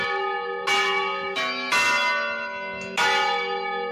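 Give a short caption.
Church bells rung by hand, heard close up in the belfry.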